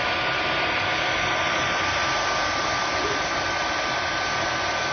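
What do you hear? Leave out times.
Creality Ender-3 Pro 3D printer running mid-print: a steady fan whir with a few constant high-pitched tones from the machine.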